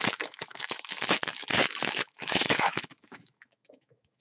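Wrapper of a sealed baseball card pack being torn open and crinkled: dense, loud crackling for about three seconds, then a few faint rustles and clicks as the cards come out.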